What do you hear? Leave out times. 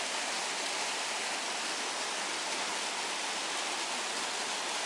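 Steady rushing of flowing water, unchanging throughout.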